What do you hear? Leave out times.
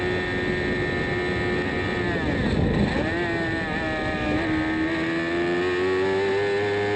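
Spire GT3 sports racing car's engine heard onboard at racing speed: a loud, steady high note that climbs under acceleration.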